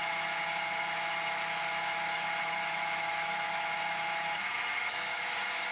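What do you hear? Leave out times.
Milling-machine spindle running with a steady high whine.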